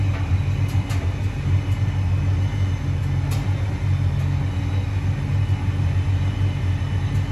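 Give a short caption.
Hotpoint Reversomatic 9327 vented tumble dryer running on its low heat setting: a steady, low rumble from the motor and turning drum.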